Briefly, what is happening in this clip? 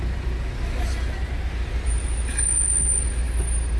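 Steady low rumble of a car's engine and tyres, heard from inside the cabin while driving slowly through city traffic; it swells a little now and then as the car pulls forward.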